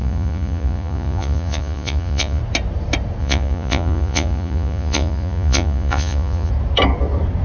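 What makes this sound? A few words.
hammer taps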